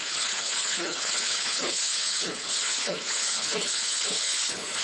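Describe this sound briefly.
Steam locomotive getting under way.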